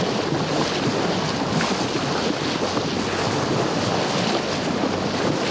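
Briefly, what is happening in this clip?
Steady rushing hiss of wind and lake water around a small boat, with small gusts buffeting the microphone.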